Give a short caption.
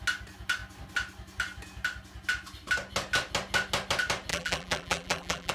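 Hand hammer striking hot steel on an anvil at a steady pace, each blow ringing.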